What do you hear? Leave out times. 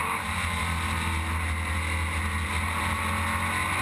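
Onboard sound of the Aquila CR1 racing car's engine at race pace, its pitch climbing and falling over and over as it accelerates and slows through the corners, over a steady rushing noise.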